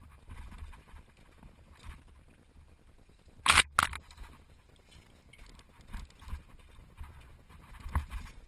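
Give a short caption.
Mountain bike rattling and knocking over rocky singletrack, picked up through a handlebar-mounted camera, with a low rumble underneath.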